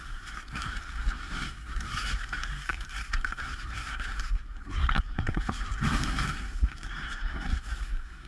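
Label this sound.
wind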